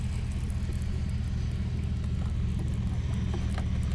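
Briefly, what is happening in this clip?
Boat motor running steadily, a low even rumble.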